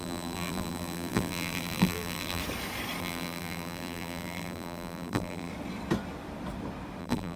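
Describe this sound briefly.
Greater Anglia Class 755 Stadler FLIRT unit rolling slowly into the platform.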